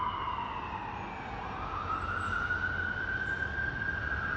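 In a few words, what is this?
siren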